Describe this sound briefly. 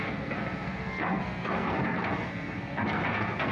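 2011 Kobelco SK200-8 hydraulic excavator working: its diesel engine running steadily under load with hydraulic hiss, while the boom, arm and bucket move and the machine shifts, with repeated metallic clanks and squeals from the steelwork.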